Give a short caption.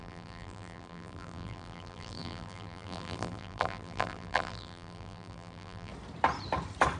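Backyard poultry calling: two quick series of three short, loud calls.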